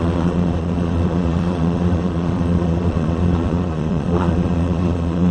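Steady low hum and hiss of background room noise, even throughout, with no distinct events.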